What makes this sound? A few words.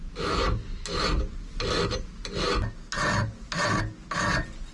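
file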